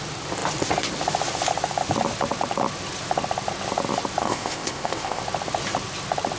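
Short runs of fast, soft ticking scratches with a few sharp clicks, from a cat's paw and a person's fingers scuffling on a fabric seat.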